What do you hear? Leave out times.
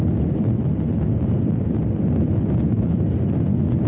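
Jet airliner cabin noise during the climb just after takeoff: the engines and the air rushing past the fuselage make a loud, steady low drone, heard from a window seat inside the cabin.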